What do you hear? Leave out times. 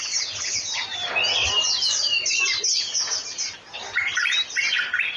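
A group of small songbirds chirping and singing without a break, many quick high calls overlapping one another.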